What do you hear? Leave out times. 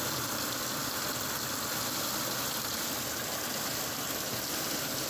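Heavy rain pouring steadily, drops splashing on wet pavement.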